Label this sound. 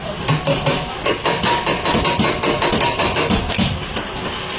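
knocking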